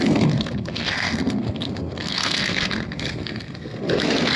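Clear plastic zip-top bag of soft-plastic lures crinkling in several bouts as hands rummage through it, with wind buffeting the microphone.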